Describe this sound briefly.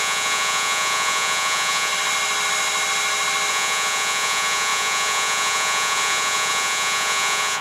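Rollback tow truck's hydraulic winch pulling a car up the tilted flatbed.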